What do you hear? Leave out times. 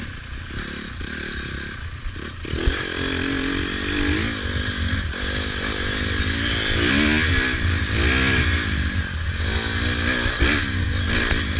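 Dirt bike engine under race load, its revs climbing and dropping again and again as the rider works the throttle through the gears.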